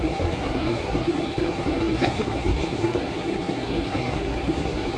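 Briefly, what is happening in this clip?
Steady road noise of a gravel bike rolling along an asphalt road at an even speed, with wind on the microphone.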